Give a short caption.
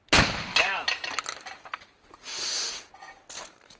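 Black-powder guns firing at steel targets. First comes a quick run of lever-action rifle shots, each answered by the ring of a struck steel plate. After a pause come several heavier blasts from a side-by-side shotgun with no ringing.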